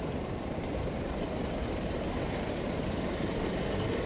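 Steady road noise from a motorcycle riding along slowly: a low rumble of engine, tyre and wind noise on the rider's camera, with no distinct revs or sudden sounds.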